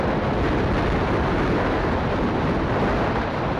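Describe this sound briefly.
Loud, steady wind rush over the microphone of a motorcycle riding at highway speed, mixed with the bike's engine and road noise.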